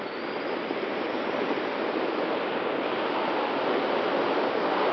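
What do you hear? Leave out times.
Wind rushing over a camera mounted on the wing of a Schleicher ASW 19 glider in flight, swelling and fading.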